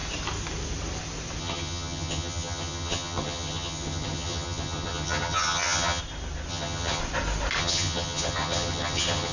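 A dog panting close to the microphone, with the wet mouth sounds of someone chewing a burger. A louder crackle comes about five and a half seconds in.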